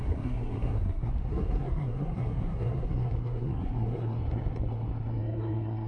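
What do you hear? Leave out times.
Riding noise picked up by a helmet microphone on a 2013 Honda Gold Wing GL1800: wind rushing past the helmet over the low, even drone of the flat-six engine at a steady speed.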